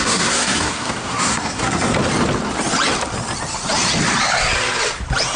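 Electric RC trucks driving on loose dirt: brushless motors whining and rising twice as they are throttled up, over the hiss of tyres scrabbling in the dirt.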